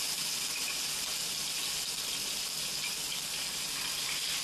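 Marinated chicken sizzling in hot mustard oil in a kadai: a steady hiss with small scattered crackles as the marinade's moisture boils off in the oil.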